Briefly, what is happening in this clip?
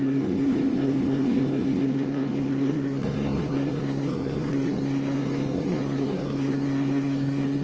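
Volkswagen Golf GTI's turbocharged four-cylinder idling through a newly fitted aftermarket downpipe and Magnaflow muffler, heard at the tailpipe. The idle holds steady, shifting slightly in pitch a couple of times.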